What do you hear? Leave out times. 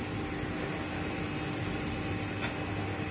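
Richpeace automatic single-head pattern sewing machine running, stitching through fabric clamped in a template, with a steady, even machine hum.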